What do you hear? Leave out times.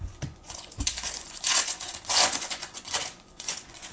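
Foil wrappers of Bowman baseball card packs crinkling and tearing as packs are opened by hand, in several short bursts with quieter gaps between.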